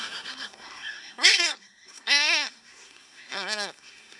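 Black-browed albatrosses calling: three loud, short calls about a second apart, each rising and falling in pitch, over fainter calls from the colony near the start.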